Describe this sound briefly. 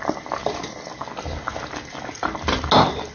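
Thick stew gravy bubbling at a boil in a pot, with scattered small pops and light clicks as a bowl and a wooden spoon work against the pot.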